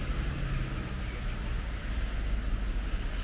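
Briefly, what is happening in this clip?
Road traffic: motor vehicles running past with a steady low rumble.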